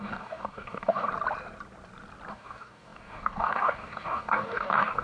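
River water sloshing and splashing as a person wades and moves an arm through it, with a run of louder splashes from about three seconds in.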